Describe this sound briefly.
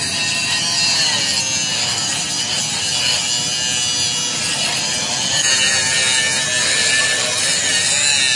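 A power tool working on a steel truck frame: a steady, loud rasping whine whose pitch wavers as the tool bears on the metal.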